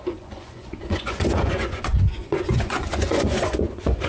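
Cardboard box and its foam insert being handled: irregular rustling and scraping with a few sharp knocks and clicks, starting about a second in.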